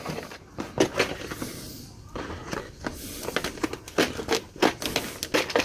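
Tough plastic clamshell packaging being handled and worked open: scattered crackles and clicks of stiff plastic, coming more often towards the end.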